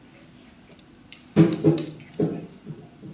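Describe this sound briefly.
A metal spoon and crockery clinking and knocking, in three short bursts of clatter.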